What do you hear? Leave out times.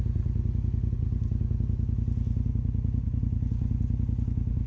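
Side-by-side UTV engine idling steadily, close by.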